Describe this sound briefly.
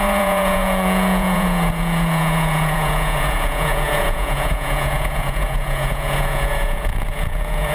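Suzuki GSX-R1000 sportbike's inline-four engine at speed on the track, picked up by a camera mounted on the bike.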